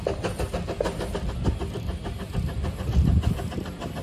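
Narrow-gauge steam locomotive working a train, its exhaust beating rapidly at about six chuffs a second for the first second and a half, then a louder low rumble about three seconds in.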